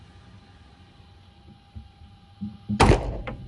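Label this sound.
pistol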